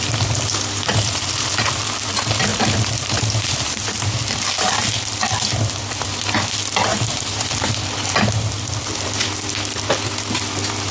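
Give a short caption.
Small msemen (Moroccan layered flatbreads) sizzling in hot oil in a nonstick frying pan, a steady hiss with scattered light taps.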